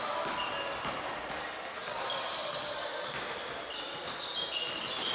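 Basketball game on a hardwood court: the ball bouncing in knocks, with short high sneaker squeaks on the floor.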